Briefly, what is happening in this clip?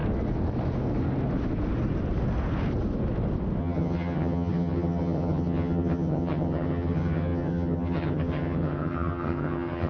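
Roller coaster ride at speed on a steel-track hybrid coaster: a loud, steady rush of wind buffeting the microphone over the rumble of the train on the track, with riders screaming and whooping on and off.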